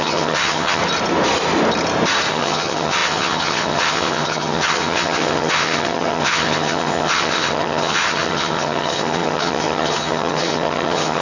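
Tube recut machine running, shearing short lengths off stainless steel tube at high speed: a continuous run of rapid metallic clicks and knocks over a steady machine noise.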